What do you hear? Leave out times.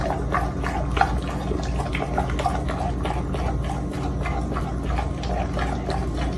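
Pit bull-type dog licking and chewing a whole raw chicken.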